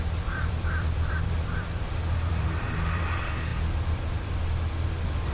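A steady low hum with four faint, short bird-like calls in the first two seconds.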